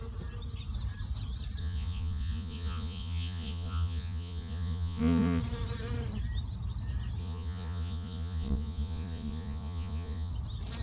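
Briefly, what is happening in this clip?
Honeybees buzzing as they fly close past, in several separate passes of a steady hum.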